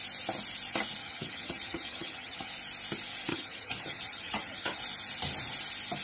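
Prawns, diced ham and surimi sticks sizzling in a frying pan, with a wooden spatula knocking and scraping against the pan as they are stirred. The knocks come irregularly, about one or two a second, the sharpest about five seconds in.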